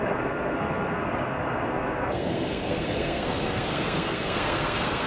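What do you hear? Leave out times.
The steady heavy rush of a waterfall in pouring rain, with wind buffeting the microphone.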